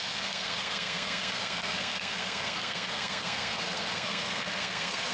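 Two NY strip steaks searing in melted butter in a cast-iron skillet: a steady, even sizzle, with a low constant hum underneath.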